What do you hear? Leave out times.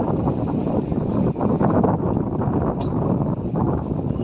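Steady wind rushing over the microphone aboard a ship under way at sea, a dense rush with no clear engine beat.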